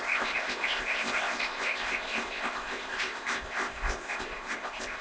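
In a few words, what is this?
applause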